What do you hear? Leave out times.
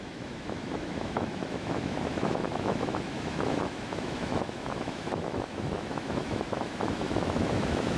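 Ocean surf breaking and washing up a sandy beach, with wind buffeting the microphone in gusts.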